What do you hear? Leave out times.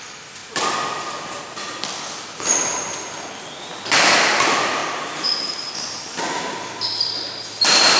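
Badminton rackets striking a shuttlecock in a fast doubles rally.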